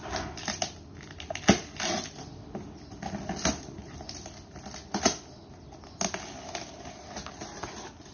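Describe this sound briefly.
A plastic-wrapped, taped cardboard box being pulled open by hand: plastic wrap and tape crinkling and tearing and cardboard flaps rubbing, in irregular crackles with a few sharper knocks.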